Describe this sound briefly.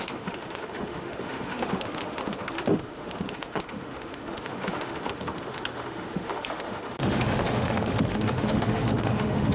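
Heavy rain pouring down.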